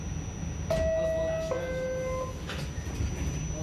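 R46 subway car's two-tone door chime: a click about a second in, then a held higher note stepping down to a lower one, followed by a knock as the doors close. A steady low rumble from the car runs underneath.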